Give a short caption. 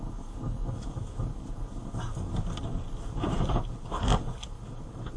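Car driving on a snowy, icy road, heard from inside as a steady low rumble of road and engine noise.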